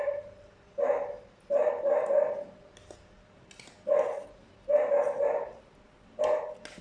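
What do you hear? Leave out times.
A dog barking over and over.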